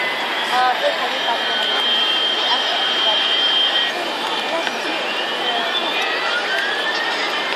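Steady outdoor background noise with faint voices near the start. A high tone is held for a couple of seconds, and then a slow rising whine follows.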